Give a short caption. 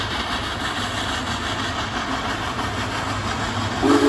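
Union Pacific Big Boy 4014 steam locomotive running toward the listener with a steady rush of exhaust and rail noise.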